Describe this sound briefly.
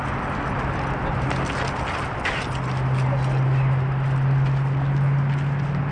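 A car engine running steadily nearby.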